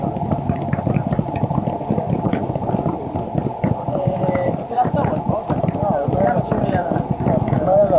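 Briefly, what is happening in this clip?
Footballs being juggled and kicked by many players: a stream of irregular soft thumps of ball on foot, under a background of indistinct voices talking.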